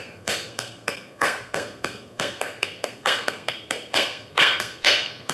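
Hand claps beating out a rhythm as a drum would, in a steady pulse that quickens to about four claps a second.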